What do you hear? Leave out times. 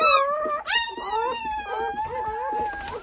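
Newborn puppies crying: several high, thin squeals that rise and fall and overlap almost without a break.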